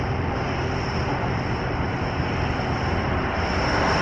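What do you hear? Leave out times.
Amsterdam Metro train running: a steady drone of motors and wheels.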